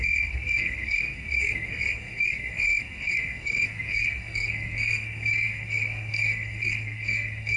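Crickets chirping in an even rhythm, about two and a half chirps a second, over a low steady hum.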